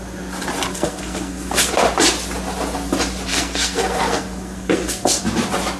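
Rustling and light clicks of carded action-figure blister packs, cardboard and plastic, being handled and set down, a few sharper clicks among them. A faint steady low hum runs underneath.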